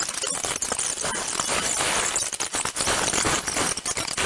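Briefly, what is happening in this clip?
Coloured pencil scratching on paper in quick, irregular shading strokes.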